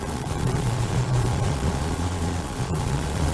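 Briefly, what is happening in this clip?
A steady low hum of an engine or motor running without change, with a faint noisy hiss over it.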